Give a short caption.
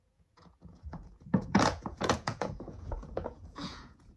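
Doll packaging being handled and pried at while someone tries to open it.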